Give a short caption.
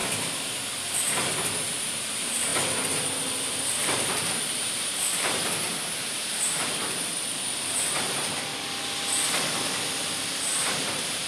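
Automatic pail-handle wire forming machine running in its production cycle: a steady stream of regular mechanical clacks, over a constant high whine and air hiss.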